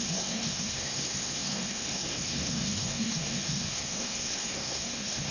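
Garlic, onion and tomato sautéing in oil in a metal wok: a steady, even sizzle.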